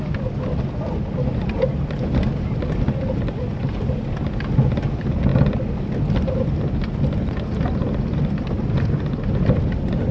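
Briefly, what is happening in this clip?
Off-road vehicle driving over a rough dirt track, heard from inside the cabin: a steady rumble of engine and tyres with frequent small knocks and rattles as it bumps along.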